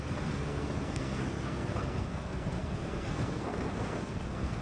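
Heavy wind rushing over the microphone of a moving motorcycle, a steady low rumble with the engine running underneath.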